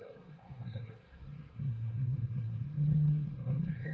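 A low rumble that grows much louder about two seconds in.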